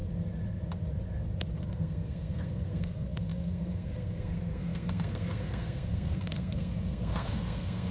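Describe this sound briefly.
Steady low rumble inside a descending gondola cabin, with a few light clicks.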